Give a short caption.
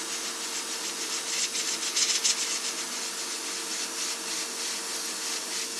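Airbrush spraying a wet coat of thick white primer.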